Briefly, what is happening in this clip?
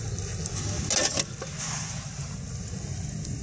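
Hot water poured from a metal pot into a glass French press of herbal tea leaves.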